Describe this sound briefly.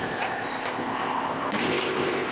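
Fireworks going off across the city: a continuous distant rumble and crackle of bursts.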